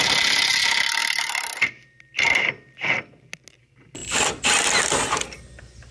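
Ratcheting wrench clicking as it turns a bolt on a mini skid steer's track idler: a run of about two seconds, two short bursts, then another run near the end.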